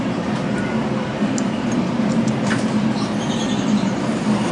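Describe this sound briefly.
Scattered small clicks and taps of an iPhone housing and parts being handled on a work mat, over a steady background hum.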